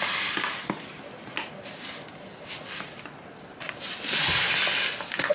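Granulated sugar pouring from a bag into a plastic measuring cup with a grainy hiss, then a few light taps. About four and a half seconds in, the cup is tipped into a plastic mixing bowl and the sugar slides out with a louder hiss, followed by several quick knocks of the cup against the bowl.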